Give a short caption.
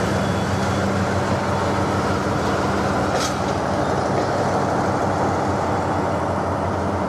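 Freight train headed by a DD51 diesel-hydraulic locomotive arriving and rolling past.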